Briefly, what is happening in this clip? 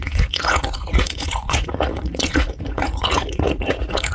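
Close-miked eating: a person biting into and chewing spicy fire-noodle (buldak) wraps, a dense run of small crunches and wet mouth clicks throughout.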